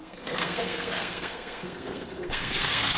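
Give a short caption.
Tap water running into a sink.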